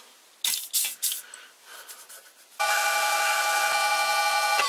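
Three short hisses of WD-40 sprayed from an aerosol can as cutting lubricant, then, about three seconds in, an old lathe running as a round-nose tool bit faces a nylon workpiece: a loud steady whine over a hiss that stops suddenly just before the end.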